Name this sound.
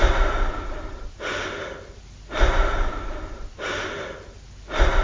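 breathing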